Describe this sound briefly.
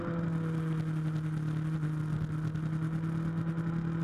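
A Suzuki GSX-R1000 K2's inline-four engine running under way, heard onboard with wind rush.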